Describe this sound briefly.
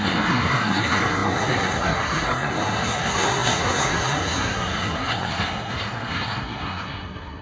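Jet engines of an Allegiant Airbus A320-family airliner on final approach with gear down, passing low overhead.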